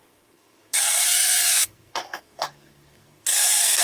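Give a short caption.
Two bursts of steady spraying hiss.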